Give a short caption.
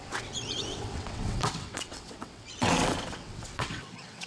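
A basketball bouncing on an outdoor concrete court, with four louder hits with a short ring as the ball and hands strike the rim and backboard on the dunks.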